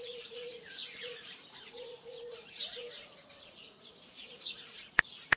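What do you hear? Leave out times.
Birds chirping steadily.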